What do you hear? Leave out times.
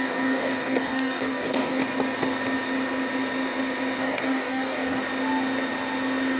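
Steady hum of a running computer, a low tone with a higher whine over it, with a few sharp clicks from the mouse or keyboard.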